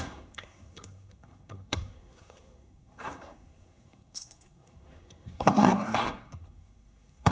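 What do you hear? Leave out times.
Handling noise from audio cables being unplugged and replugged on two desktop amplifiers: scattered clicks and knocks of plugs and connectors, with several louder stretches of rubbing and scuffing, including clothing brushing close to the microphone.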